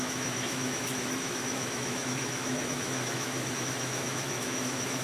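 Steady electric motor hum with an even whir, from an appliance such as a fan or the freezer, with a few faint clicks.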